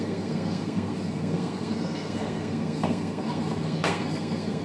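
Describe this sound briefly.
Steady mechanical hum and rumble of a kitchen extractor hood over a stove, with three short clinks spread through it, the first the loudest.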